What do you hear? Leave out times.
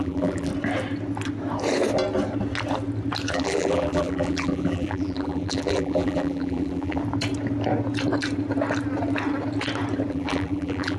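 Close-up mukbang eating sounds: a man chewing mouthfuls of mutton curry and rice with wet smacks and clicks, while his fingers gather rice from a steel plate.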